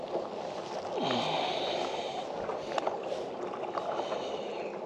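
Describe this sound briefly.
Spinning reel whirring in two short spells while a hooked bream is played from a kayak, over a steady wash of water against the hull.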